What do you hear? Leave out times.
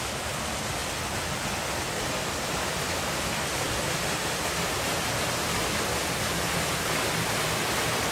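Steady rush of water pouring down a small waterfall, growing gradually louder.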